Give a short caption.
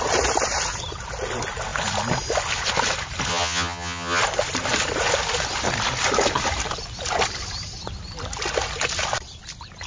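Hands splashing and sloshing in shallow, muddy water while groping through the mud, with irregular small splashes and trickles.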